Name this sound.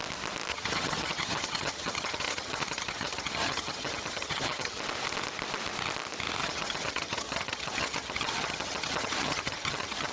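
Roman candle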